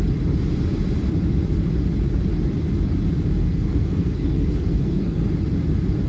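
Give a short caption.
Steady cabin noise inside a Boeing 737 airliner on its approach: an even, low rumble of engines and rushing air.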